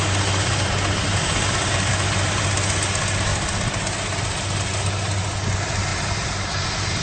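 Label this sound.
combine harvester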